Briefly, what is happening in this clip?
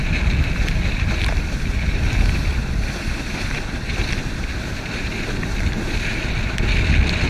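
A wakeboard carving across a boat's wake: steady rushing water and spray with wind on a chest-mounted action camera, and scattered sharp ticks.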